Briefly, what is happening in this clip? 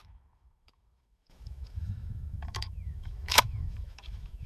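Shotgun shells being pushed one at a time into the tube magazine of a Rock Island All Gen 12 pump-action shotgun: a series of sharp clicks over a steady low wind rumble on the microphone.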